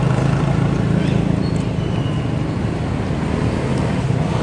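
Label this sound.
vehicle engine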